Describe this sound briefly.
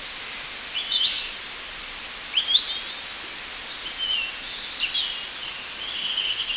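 Small birds chirping and twittering in quick, high calls and short trills, over a faint steady hiss.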